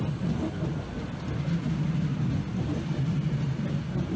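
Renfe Cercanías Civia electric commuter train rolling past, a steady low rumble from its running gear with no distinct wheel clicks.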